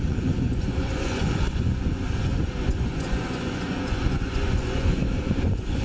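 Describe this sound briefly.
Caterpillar 320D hydraulic excavator's diesel engine running steadily under load as the machine swings and digs, with a faint hydraulic whine coming and going.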